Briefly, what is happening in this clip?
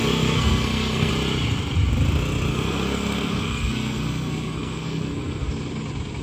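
Diesel dump truck engine revving hard under load as the truck strains to climb a slippery mud track, its pitch rising and falling.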